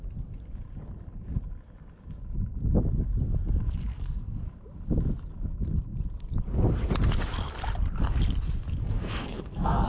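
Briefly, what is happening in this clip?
Wind rumbling and buffeting on a head-mounted camera's microphone, with scattered short crunches and rustles of movement on snow-covered ice.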